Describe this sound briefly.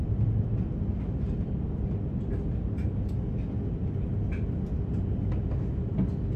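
Cabin noise of an Airbus A330-300 taxiing: a steady low rumble of the Rolls-Royce Trent 700 engines at idle and the wheels rolling on the concrete, heard from inside the cabin.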